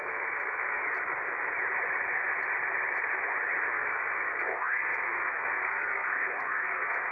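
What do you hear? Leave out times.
Shortwave amateur-radio receiver hiss, thin and steady, with several whistling tones sliding down in pitch as the receiver is tuned across signals.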